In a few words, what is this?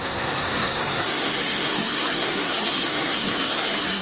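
sawmill machinery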